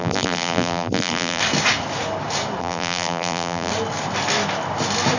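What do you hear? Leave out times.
Thuds of people moving and landing on a trampoline.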